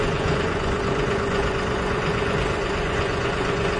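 John Deere 5310 tractor's three-cylinder diesel engine running steadily, with an even hum.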